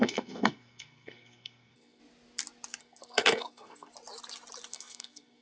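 Small plastic candy-kit packet being handled and torn open: crinkling and crackling rustles with a few sharp ticks, loudest about three and a half seconds in.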